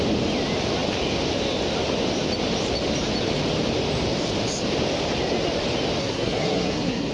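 Steady rushing of river water, an even noise that holds without change.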